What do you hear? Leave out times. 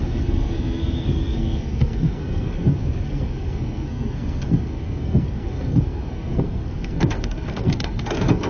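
Steady low road and engine rumble heard from inside a car driving in rain, with rain on the car.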